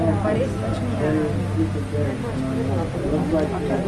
Ribniška ulica, Maribor, Slovenia - corners for one minute
one minute for this corner: Ribniška ulica 9
24 August 2012, 20:53